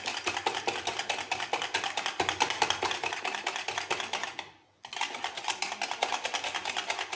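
Wire balloon whisk beating eggs in a plastic bowl: fast, even clicking of the wires against the bowl, with a brief break about four and a half seconds in before the beating resumes.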